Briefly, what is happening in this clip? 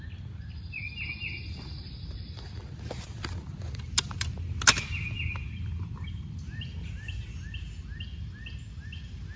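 Sharp metallic clicks from the action of a Weihrauch HW97K underlever spring-piston air rifle as it is handled for cocking and loading.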